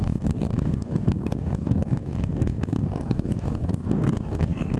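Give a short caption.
Wind buffeting the microphone of a camera on a small boat under way, a steady low roar with gusty crackle, over the rumble of the hull running through chop.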